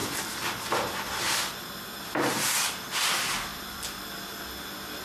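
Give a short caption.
A knife crunching and sawing through the toasted crust of a grilled lavash-wrapped shawarma on a wooden cutting board, a series of short crisp strokes, with the pieces shifted on the board.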